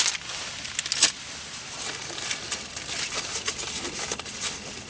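Rustling and crinkling of a plastic zip bag and backpack fabric as gear is handled, with a sharp click a little over a second in.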